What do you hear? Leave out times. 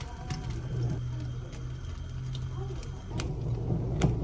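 A spoon clinking and knocking against a plastic container and a bowl as kimchi is scooped and moved, a few sharp clicks in all, over a low steady hum.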